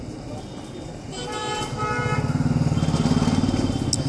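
Street traffic: a vehicle horn sounds once, for about a second, about one and a half seconds in, then a motor vehicle engine passes close, growing louder over the second half.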